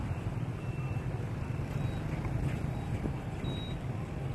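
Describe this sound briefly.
Steady low rumble of riding on a motorbike through city traffic: the bike's engine and road noise, with other motorbikes around.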